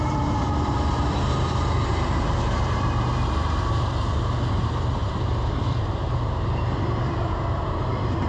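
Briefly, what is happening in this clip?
A freight locomotive horn sounds the grade-crossing signal: long, long, short, long blasts.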